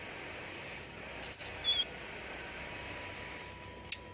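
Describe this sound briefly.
Brown-chested jungle flycatcher calling.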